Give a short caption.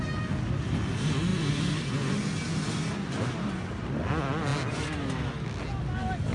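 Several small youth dirt-bike engines revving and riding past one after another, their pitch rising and falling as each goes by, with a few loud peaks as bikes come close.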